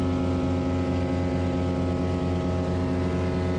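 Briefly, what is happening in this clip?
Small propeller plane's wing-mounted piston engine at takeoff power, a loud steady drone heard from inside the cabin as the plane rolls down the runway and climbs away.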